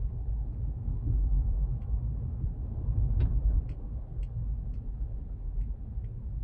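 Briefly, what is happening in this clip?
Steady low rumble of a car driving slowly, heard from inside the cabin, with a few scattered faint clicks.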